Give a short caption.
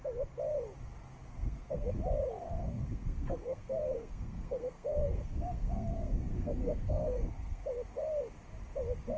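Spotted dove cooing in a long, steady series of short coos, with gusts of wind rumbling on the microphone.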